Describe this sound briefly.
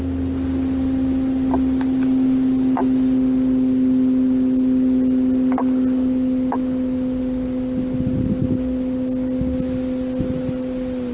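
Electric motor and propeller of an RC Cessna 150 model plane droning steadily in flight, the pitch drifting slightly.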